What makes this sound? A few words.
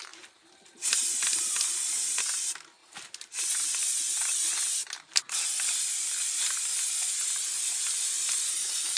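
hiss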